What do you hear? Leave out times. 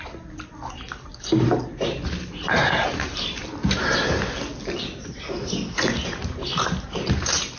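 Close-miked eating: a person chewing mouthfuls of rice and egg curry eaten by hand, with wet smacking and squelching mouth sounds. It comes in irregular bursts, several of them louder.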